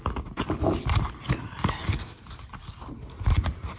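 Fingers and fingernails handling planner stickers on a glossy sticker sheet: irregular light clicks, taps and rustles as stickers are pressed down and lifted.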